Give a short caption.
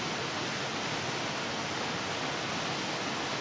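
Small waterfall rushing steadily into a river pool.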